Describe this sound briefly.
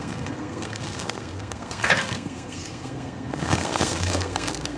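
Crinkling and rustling of packaging being handled.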